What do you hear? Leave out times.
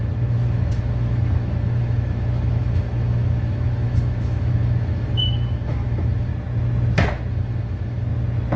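A steady low hum with scattered clinks and knocks of kitchen utensils.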